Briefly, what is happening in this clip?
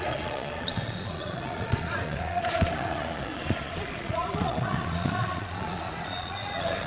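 Basketball being dribbled and bouncing on a hardwood gym floor.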